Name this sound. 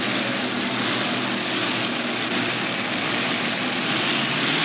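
tractor engine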